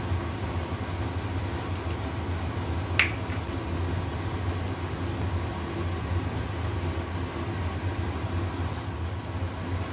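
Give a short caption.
Steady low mechanical hum.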